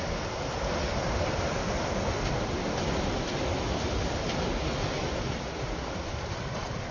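Ocean surf breaking on and washing over flat coastal rock shelves: a steady rush of water with a low rumble.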